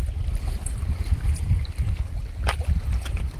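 Wind buffeting the phone's microphone: a gusty low rumble, with a single sharp click about two and a half seconds in.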